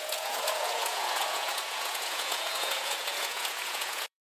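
Large audience applauding, with a few voices cheering. The applause cuts off abruptly near the end.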